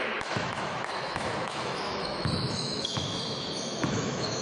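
Basketball dribbled on a gym floor, about three bounces a second at first and then more scattered, with sneakers squeaking on the court.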